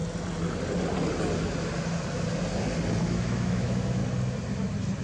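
Steady low engine hum with a rushing noise over it, a little louder in the middle: a motor running.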